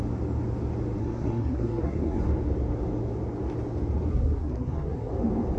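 Steady low rumble and hum of a light-rail train car running along the track, heard from inside the car.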